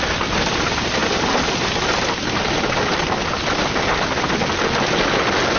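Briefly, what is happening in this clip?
Heavy rain falling steadily, heard from inside a car.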